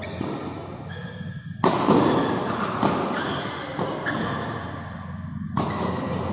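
Badminton rally: rackets striking the shuttlecock, several sharp hits about a second or so apart, each ringing on in the hall's echo.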